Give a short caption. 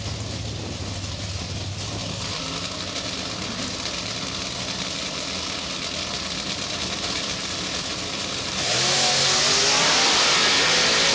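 Drag-racing cars' engines idling and burbling at the starting line.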